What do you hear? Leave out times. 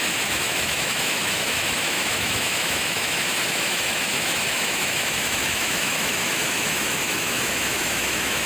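Swollen, muddy floodwater rushing and churning down a river channel: a steady, even rush of water while the flood is still rising. It is a rain-fed flood, a rain lahar, which the filmer takes for local runoff rather than a lahar from Semeru.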